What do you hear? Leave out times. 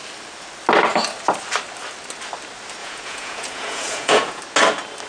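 Bakeware being handled: a metal bundt pan in its water-bath baking dish knocking and clinking as it is moved and set down on a stovetop.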